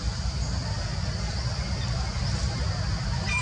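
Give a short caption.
Outdoor ambience.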